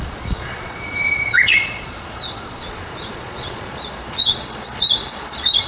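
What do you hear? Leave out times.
Wild songbirds singing.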